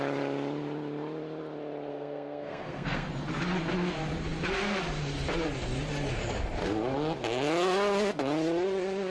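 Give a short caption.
Turbocharged rally cars driven flat out on gravel, engines revving hard and climbing and dropping in pitch through gear changes, with gravel spraying from the tyres.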